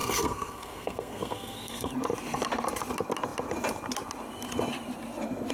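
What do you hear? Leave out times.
Miele W487 front-loading washing machine early in its wash cycle, running as it fills and turns its drum with a single pair of jeans. It makes irregular clicks and several short, louder noisy bursts, with a few brief rising-and-falling whines.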